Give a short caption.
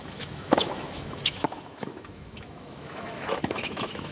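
Tennis rally on a hard court: the sharp pops of the ball struck by rackets and bouncing on the court, irregularly spaced, over a faint crowd background.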